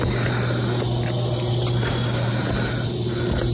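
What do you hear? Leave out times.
Insects chirring steadily outdoors, over a steady low hum, with a few faint clicks.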